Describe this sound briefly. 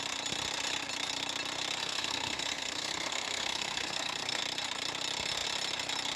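Pionjar 120 petrol rock drill hammering its drill steel into stone. Its two-stroke engine runs on with rapid, steady impacts.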